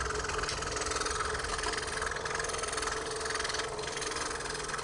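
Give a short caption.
Scroll saw running steadily as its blade cuts through a thin wooden puzzle panel.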